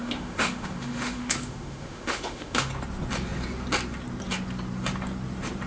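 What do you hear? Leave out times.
Close-miked chewing of a crunchy raw salad of iceberg lettuce and red cabbage: many sharp, irregular crunches and crackles, coming in denser runs between quieter stretches.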